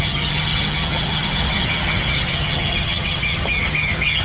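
Fiat Strada's 1.3 Firefly four-cylinder engine running at low revs as the pickup drives slowly off, with birds chirping over it.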